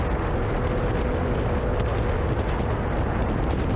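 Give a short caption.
Wind buffeting the microphone over a 70 hp tiller outboard running steadily at full speed on an inflatable race catamaran, a constant loud roar.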